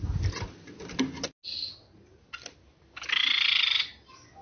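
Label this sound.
babbler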